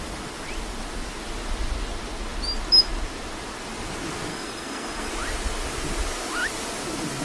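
Steady hiss and low rumble of an outdoor recording, with a short high chirp about two and a half seconds in and a few faint rising squeaks in the second half.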